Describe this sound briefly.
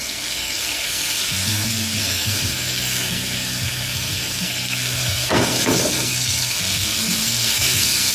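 Beef tenderloin searing in olive oil and butter in a hot frying pan: a steady sizzle.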